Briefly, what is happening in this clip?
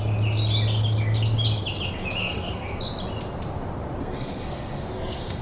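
Small songbirds chirping and twittering in a busy chorus of short, high calls.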